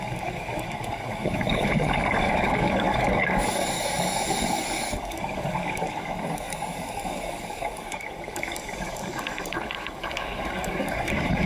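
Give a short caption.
Scuba diver breathing through a regulator underwater.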